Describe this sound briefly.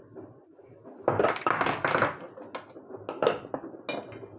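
Dishes, pots and cutlery clattering and clinking on a kitchen counter in a run of separate knocks.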